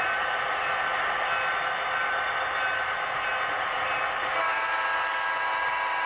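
HO scale model coal train running on the layout, a steady sound of several held whining tones over a noisy bed, with the tones shifting about four and a half seconds in.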